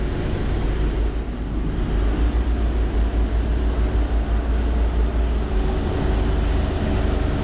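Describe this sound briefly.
Heavy paving equipment and dump trucks running, with wind buffeting the microphone.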